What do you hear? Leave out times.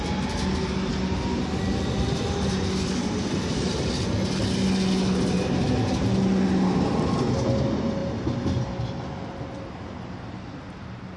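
DB class 425 electric multiple unit accelerating away from the platform: its motors give a faint rising whine under the rumble and click of the wheels over the rail joints.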